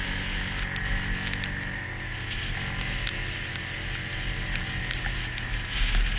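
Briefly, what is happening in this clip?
Yamaha Grizzly ATV on snow tracks driving through snow: a steady engine drone with a high whine over it, and scattered sharp clicks and ticks.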